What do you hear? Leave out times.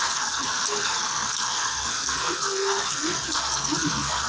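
Steady rain falling, with many sharp clicks of drops striking close by.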